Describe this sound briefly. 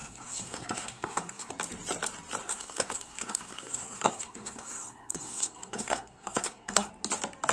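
Steel spoon clinking and tapping against a stainless steel bowl as it beats a thick gram-flour and rice-flour batter smooth: a steady run of quick, irregular clicks.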